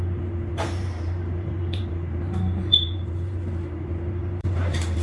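Steady low hum with background hiss, marked by a few small clicks and one short high chirp about two and a half seconds in.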